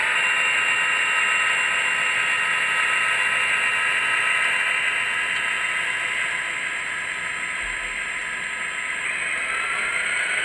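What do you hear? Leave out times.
Digitrax sound decoder in an Athearn SD40-2 model locomotive playing its diesel prime mover sound through the model's small speaker, at maximum prime mover volume, as the model runs along the track. The engine sound rises in pitch a few times as it revs up.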